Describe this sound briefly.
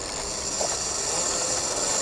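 Motorcycle engine heard from a camera mounted on the bike.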